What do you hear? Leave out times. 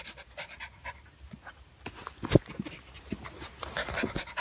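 Golden retriever puppy panting close to the microphone, with scattered sharp clicks and knocks.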